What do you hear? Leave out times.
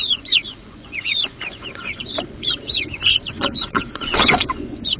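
A flock of hens chirping and trilling softly with many short high peeps as they peck at fruit.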